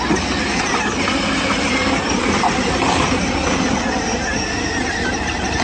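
Child's battery-powered ride-on toy jeep driving over a dirt path, its electric motors and plastic gearbox whining steadily.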